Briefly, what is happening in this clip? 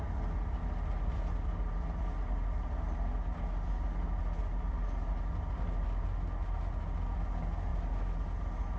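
Elevator car travelling: a loud, steady low rumble with a few steady whining tones over it, unchanging throughout.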